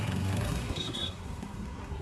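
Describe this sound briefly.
Yezdi Adventure's single-cylinder engine running as the motorcycle is ridden around, growing louder as it comes near and fading as it moves away, several times over.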